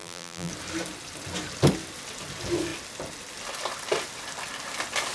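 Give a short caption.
Sauce with pork and onions sizzling in a frying pan.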